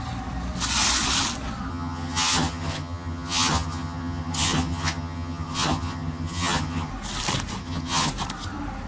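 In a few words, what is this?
slime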